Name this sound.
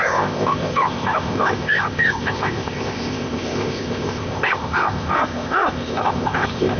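puppy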